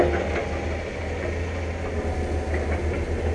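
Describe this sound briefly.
Heavy earthmoving machinery working on the silted riverbed: an engine running steadily under a deep rumble.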